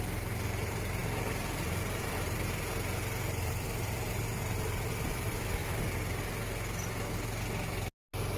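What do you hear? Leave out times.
Small tour boat's engine running steadily at cruising speed, a constant low motor drone with wind and water rush.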